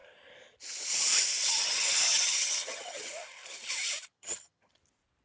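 A person's forceful breath noise: a short puff, then a long hissing blow of air lasting about three seconds that fades out, and another short puff near the end.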